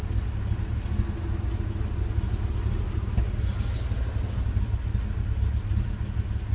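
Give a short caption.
1969 Chevrolet C10 pickup's engine idling with a steady low rumble, heard from inside the cab.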